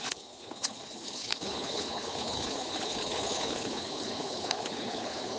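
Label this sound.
gas stove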